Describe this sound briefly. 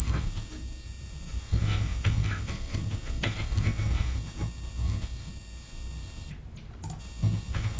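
A steady high-pitched tone runs throughout.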